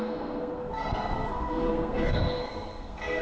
Place de lIndustrie, Amplepuis, France - Amplepuis Feyssel1
Jeux acoustiques dans une usine désaffectée